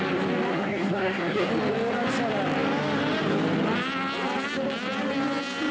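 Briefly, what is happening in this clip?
Several VW Beetle-based autocross cars race on dirt, their engines revving up and down together in a continuous, overlapping drone.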